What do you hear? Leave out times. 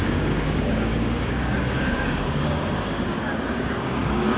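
Road traffic: a car running along the street over a steady low rumble.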